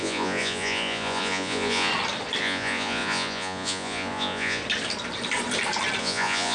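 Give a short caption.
Vegetable juice dripping and trickling into a plastic bowl as a cloth full of blended pulp is squeezed, an irregular patter of small drips and splashes.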